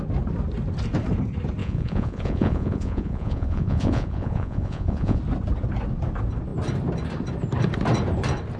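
Many sheep hooves clattering and knocking on a stock truck's crate floor and loading ramp as a mob of hoggets is unloaded, over a steady low rumble.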